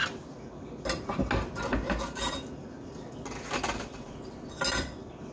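Scattered light clinks, knocks and scrapes of lab hardware being handled: a clay triangle and crucible being set onto a ring stand's metal ring, with a sharper knock about four and a half seconds in.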